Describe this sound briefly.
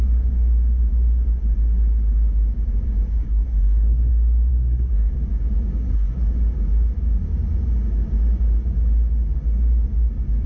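Steady low rumble of an off-road vehicle driving slowly along a dirt trail: engine and tires, with no changes in pace.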